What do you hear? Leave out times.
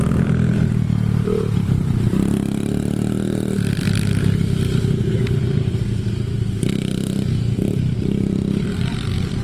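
Small dirt bike engine running and revving up and down as it is ridden over dirt.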